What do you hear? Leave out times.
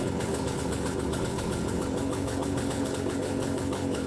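Jawa 250 single-cylinder two-stroke motorcycle engine idling steadily after a cold start, a fast, even two-stroke beat from its twin exhausts.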